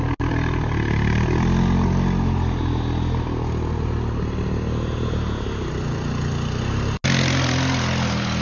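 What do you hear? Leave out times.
Four-wheeler (ATV) engine revving hard under load as the quad churns through water and mud, its pitch rising and falling.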